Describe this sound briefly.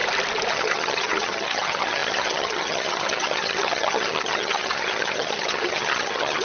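Steady running-water sound like a flowing stream, an even rushing hiss with no change, serving as the cover sound of a subliminal audio track.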